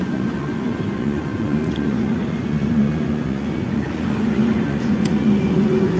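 Steady low engine hum, growing slowly louder.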